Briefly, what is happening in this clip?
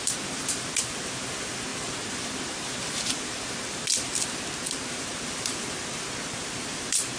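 Dry sticks and twigs clicking and snapping as they are handled, broken and laid between stones, with a dozen or so sharp ticks.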